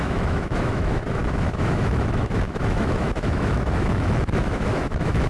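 Wind buffeting the microphone of a Suzuki scooter ridden at about 81 km/h: a loud, gusty rumble, with the scooter's engine and road noise beneath it.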